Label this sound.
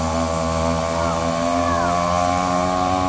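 motorcycle engine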